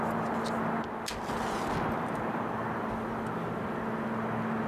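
Steady outdoor background noise with a single sharp click about a second in: a cigarette lighter being struck to light a cigarette.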